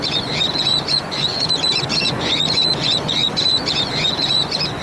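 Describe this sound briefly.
Many birds calling at once in a dense chatter of short, high calls over a steady background hiss and a low hum.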